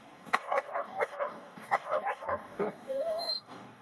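A dog giving a run of short, sharp barks and yips, then a brief wavering whine a little after three seconds in.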